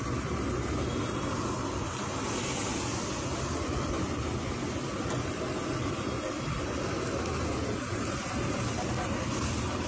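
Steady street noise with a traffic-like hum, with background voices mixed in.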